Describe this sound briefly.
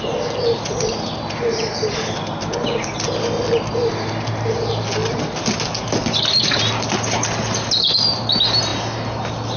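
Small birds chirping and singing.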